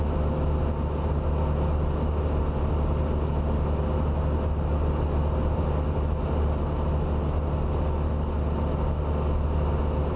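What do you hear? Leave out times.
Piston engine and propeller of a single-engine light aircraft droning steadily in cruise, heard inside the cabin with a hum of airflow.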